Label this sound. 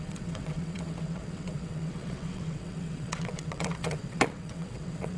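screwdriver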